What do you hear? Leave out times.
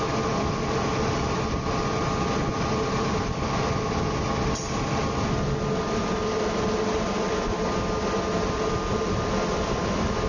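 Air compressors running steadily.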